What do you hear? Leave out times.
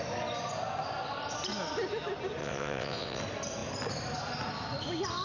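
A basketball being dribbled on a hardwood gym floor, the bounces echoing in a large hall, under indistinct shouts and chatter from players and onlookers.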